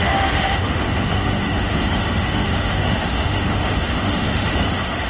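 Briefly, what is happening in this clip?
Old belt-driven circular sawmill running with a steady mechanical din, powered over a long flat belt by a Case steam traction engine.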